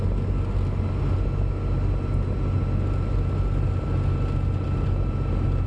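Semi truck's diesel engine running at a steady low drone at highway speed, heard from inside the cab along with tyre and road noise. A faint steady whine runs above it.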